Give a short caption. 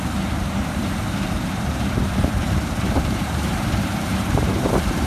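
Claas Lexion 660 combine harvester at work cutting barley.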